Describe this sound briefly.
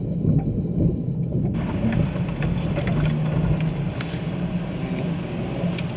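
Steady low vehicle rumble.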